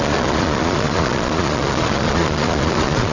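Loud, steady rush of river current, the stream running high and cloudy after rain.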